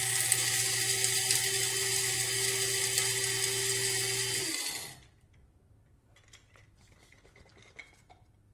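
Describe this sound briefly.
Krups F203 electric blade grinder's 200-watt motor running at full speed, chopping coffee beans with its steel blade. The grinding gets gradually quieter as the beans break down to grounds.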